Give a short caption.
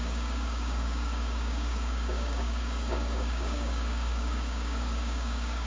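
Steady low hum from a portable Blu-ray player as it loads a disc, with a few faint short clicks and whirs from the disc drive.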